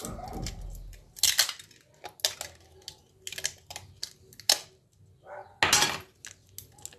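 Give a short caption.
Plastic housing and parts of a Nokia 1209 phone being pried apart and handled with a thin metal pry tool: an irregular run of clicks, snaps and scraping.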